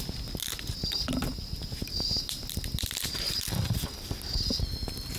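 Irregular crackling and snapping of dry leaves and twigs, over a steady high insect drone. Both stop abruptly near the end.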